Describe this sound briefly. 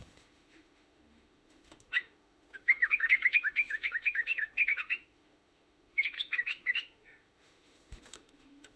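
Yellow-vented bulbul singing: bursts of rapid, bubbling chatter with pauses between them.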